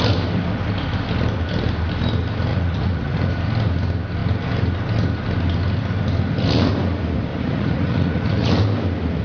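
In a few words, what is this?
truck exhaust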